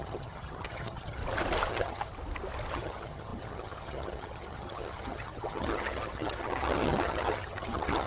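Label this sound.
aquarium water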